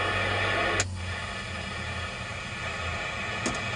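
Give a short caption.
Midland 5001Z CB radio's speaker hissing with static between stations as the channel knob is turned, with four sharp clicks along the way.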